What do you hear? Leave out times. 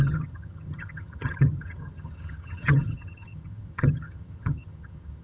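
Waves slapping against the hull of a small 12-foot Sears Gamefisher boat.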